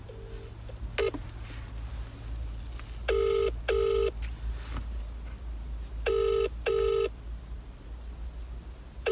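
British-style ringback tone of an outgoing phone call, heard through the phone's loudspeaker: three double rings, a pair of short tones about every three seconds, as the call rings at the other end without being answered.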